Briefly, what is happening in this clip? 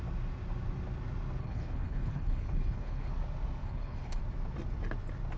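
Low, steady rumble of a car's engine and road noise heard from inside the cabin as it creeps through slow city traffic.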